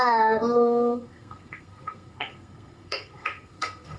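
A young girl singing a short phrase that ends about a second in, followed by a few light, sharp taps.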